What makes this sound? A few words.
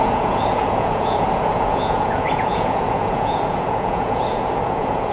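freight train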